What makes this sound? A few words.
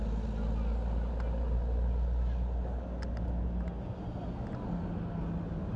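engine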